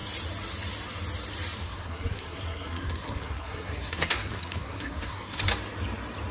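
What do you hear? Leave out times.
Tap water running into a stainless steel sink over pig trotters being rinsed.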